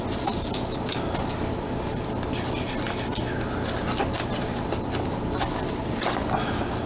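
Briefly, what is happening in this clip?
A knife slitting open a paper envelope.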